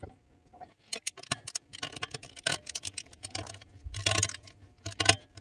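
Steel hand tools and a barrel vise handled on a steel workbench: a quick, uneven run of light metallic clicks and clinks, sparse at first and busier from about a second in.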